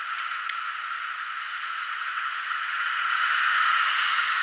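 Steady hiss of a bicycle ride on a wet street, picked up by a handlebar-mounted camera, with a few short ticks in the first second; the hiss grows louder toward the end.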